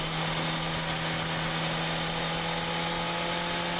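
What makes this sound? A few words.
motorcycle engine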